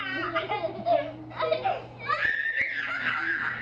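Children laughing and giggling, then from about two seconds in a child's long high-pitched squeal.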